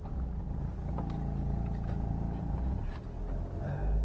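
A car's engine and road noise heard from inside the cabin as the car drives off: a steady low rumble.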